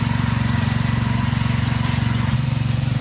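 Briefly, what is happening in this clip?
Small engine of a walk-behind tiller running steadily while it cuts soil into ridges.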